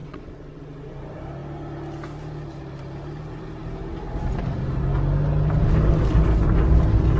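Car driving slowly on a gravel driveway, heard from inside the cabin: a low engine and tyre rumble that grows steadily louder, with faint scattered crunches from the gravel.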